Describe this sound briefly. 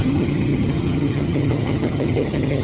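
A DB Cargo Italia E191 electric locomotive approaches and runs through.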